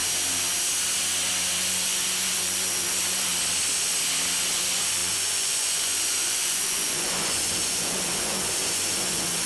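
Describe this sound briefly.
Blade mCP X BL micro RC helicopter's brushless electric motor and rotors heard from a camera riding on the airframe: a loud, steady high whine over a low hum.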